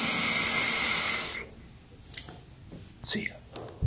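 A draw on a vape box mod: a steady hiss of air pulled through the atomizer while it fires, stopping about one and a half seconds in. A few short breath sounds follow as the vapour is exhaled.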